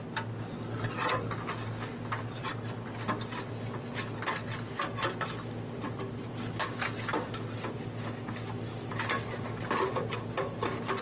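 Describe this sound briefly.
Scattered metal clinks and knocks as a catalytic converter and exhaust manifold assembly is worked by hand up into place against the engine, over a steady low hum.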